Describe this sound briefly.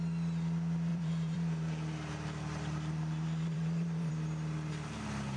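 Rock-crawler buggy's engine running at steady revs as the buggy crawls up a rock ledge.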